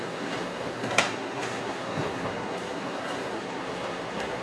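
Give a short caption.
Box fan and air conditioner running: a steady rushing noise with a low hum underneath. A couple of faint clicks sound within it.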